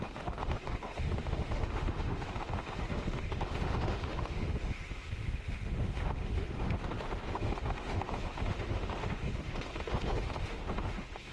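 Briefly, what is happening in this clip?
Cervélo Áspero 5 gravel bike on Panaracer GravelKing X1 40 mm tyres rolling over a rough dirt and grass track, with frequent small knocks and rattles from the bike over the bumps.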